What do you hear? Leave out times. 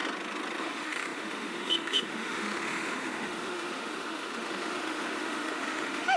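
Steady engine running sound, like a small tractor engine at idle.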